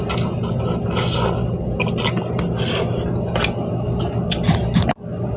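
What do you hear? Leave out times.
Eating spicy cup noodles with a fork: chewing and slurping, with the fork clicking and scraping in the paper cup over a low steady hum.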